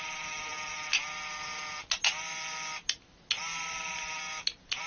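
Small electric motor in a scale-model Lancaster bomber engine nacelle running with a steady whine, driven from a battery pack. The whine cuts out briefly about four times and picks up again, with sharp clicks along the way.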